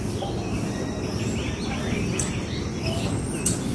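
Outdoor ambience: a steady low background rumble with faint, scattered bird chirps, and one brief sharp tick a little before the end.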